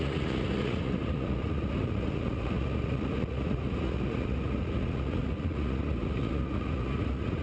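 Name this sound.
motorcycle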